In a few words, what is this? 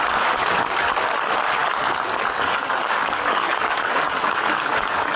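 applause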